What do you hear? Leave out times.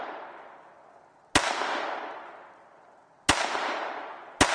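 Ruger 22/45 Mark III .22 LR semi-automatic pistol firing strings of shots.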